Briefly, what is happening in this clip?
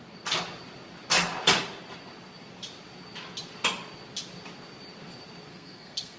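Hand pallet jack being pumped and steered under a heavy crate.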